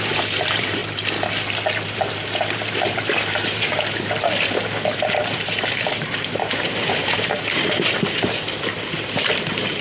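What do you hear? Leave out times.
Water buffalo grazing, tearing and chewing wet grass with a steady crackle.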